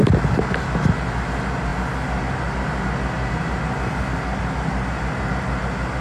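Hydraulic passenger elevator running: a steady low hum and rumble inside the cab. A few sharp knocks and clicks come in the first second.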